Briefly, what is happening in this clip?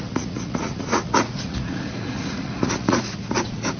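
Mechanical pencil scratching on paper in short, irregular strokes as a sketch is drawn, over a faint steady electrical hum.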